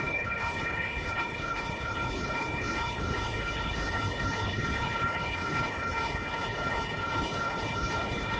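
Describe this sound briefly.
Western-Cullen-Hayes mechanical grade-crossing bell ringing steadily, with several high ringing tones, over a long freight train of autorack and stack cars rolling slowly uphill through the crossing. The wheels tick over the rail joints above a low rumble.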